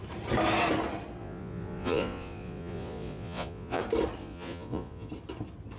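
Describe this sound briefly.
Metal clanks and scraping from a hand tool being worked on the hub of a furnace blower wheel inside its sheet-metal housing.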